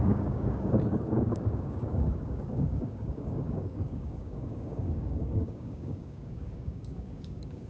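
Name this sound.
thunder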